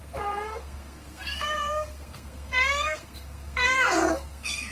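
A kitten meowing over and over, short high-pitched calls about once a second, five in a row, calling to its mother cat on the other side of the door. A steady low hum lies underneath.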